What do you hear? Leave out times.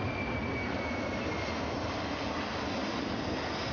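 Boeing C-17 Globemaster III's four turbofan jet engines at high power on a low display pass.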